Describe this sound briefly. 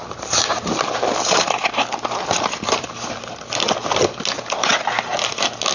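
A cardboard cookie box being opened by hand, its paper liner and a foil-wrapped cookie packet crinkling as they are pulled out.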